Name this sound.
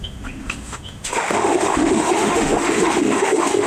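running water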